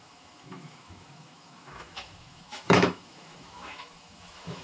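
A room door shuts with a single loud thump about three seconds in, with a few faint small knocks of handling and footsteps around it.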